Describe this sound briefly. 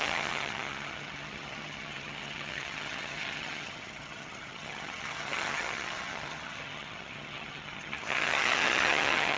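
Waterfront wind and waves.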